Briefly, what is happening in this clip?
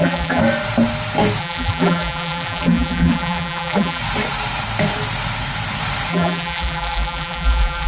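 Minced beef and mushrooms sizzling in a frying pan over a gas flame while being stirred and tossed.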